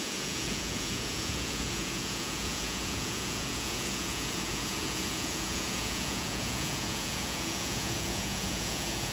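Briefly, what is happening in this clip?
Jet airliner engines running on an airport ramp: a loud, steady rushing hum, with uneven low surges of wind on the microphone.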